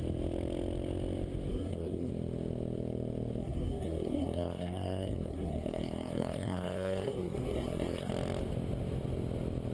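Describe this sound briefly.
KTM 690 SMC supermoto's single-cylinder engine with an Akrapovic exhaust, ridden on the road: the revs rise and fall again and again as it accelerates and shifts through the gears.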